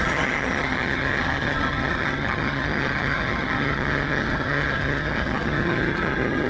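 Kawasaki Versys 650's parallel-twin engine running at a steady pace on the road, with wind noise on the microphone.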